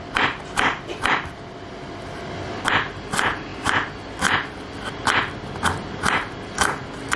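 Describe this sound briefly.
Knife chopping garlic cloves on a wooden cutting board.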